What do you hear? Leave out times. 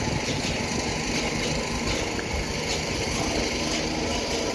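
An engine running steadily.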